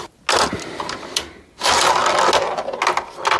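The spring shooter of a 1976 Ideal Hit 'n Run plastic pinball baseball game cocked and fired, then the marble clattering through the plastic playfield. There is a series of sharp clicks and clacks, with a longer rattle starting about one and a half seconds in.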